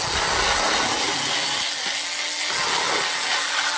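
Harbor Freight Warrior cordless rotary cutter (octagonal knife) running and slicing through thin cardboard: a steady motor hum under the rasp of the spinning blade cutting the sheet.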